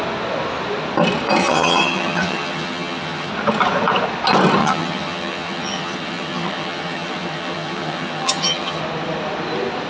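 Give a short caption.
Metal parts of a 12 V truck starter motor clinking and knocking as they are handled, each strike a sharp clink with a brief ring. There are four clusters.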